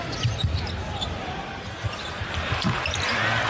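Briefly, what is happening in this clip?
A basketball dribbled on a hardwood arena floor.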